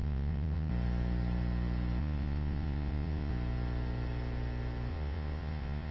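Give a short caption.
Steady low electrical hum with a buzzy edge, unchanging throughout, with no other sound.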